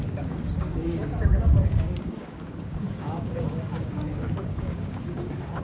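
Street ambience of passers-by talking and footsteps on the paved path, with a brief low rumble about a second in, the loudest moment.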